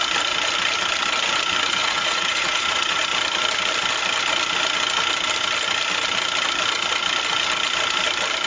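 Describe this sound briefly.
Small metal lathe running steadily, with a constant high whine over the drive's whir, while a round-edged tool bit is fed slowly into the workpiece.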